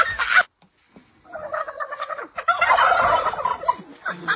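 A moment of laughter cuts off, and after a short silence domestic turkeys gobble in repeated rolling bouts, loudest about three seconds in.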